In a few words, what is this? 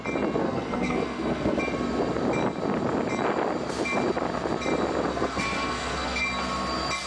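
freight train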